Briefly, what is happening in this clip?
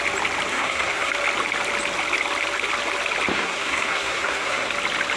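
Mountain stream running over stones: a steady, even rush and trickle of water.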